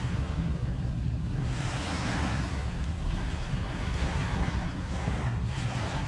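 Waves washing on the shore, the wash swelling and fading every couple of seconds, over a steady low rumble of wind on the microphone.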